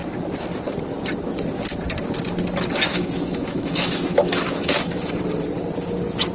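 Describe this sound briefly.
Scattered clicks and knocks from the fiberglass poles and fabric of a truck bed tent being pitched by hand.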